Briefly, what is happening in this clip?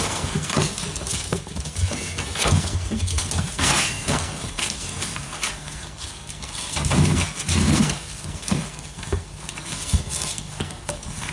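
Two ferrets play-fighting and scampering on a tiled floor: claws skittering and pattering on the tiles, with irregular knocks and a few heavier bumps as they tumble.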